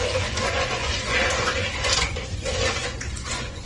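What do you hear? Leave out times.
Water swishing and sloshing in a large metal stock pot as it is stirred continuously with a spoon, dissolving salt for a fiber-reactive dye bath.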